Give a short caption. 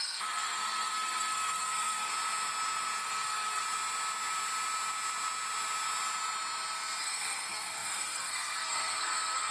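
Electric heat gun running steadily, its fan motor blowing hot air.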